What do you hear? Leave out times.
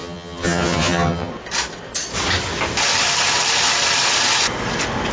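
Stainless steel pots, lids and utensils clattering and clinking against each other as they are handled and put away, in many separate knocks.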